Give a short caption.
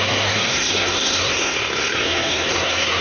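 Backpack four-stroke brush cutter fitted with a round wood-cutting saw blade, running hard as the blade cuts through dense shrub stems. The engine pitch rises and sags again and again as the blade bites and frees, with a rattling, thrashing noise of cut vegetation over it.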